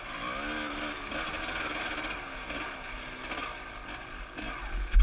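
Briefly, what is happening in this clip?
Yamaha WR200 two-stroke enduro motorcycle engine heard from the rider's helmet, rising and falling in pitch as the throttle is worked over rough, muddy ground.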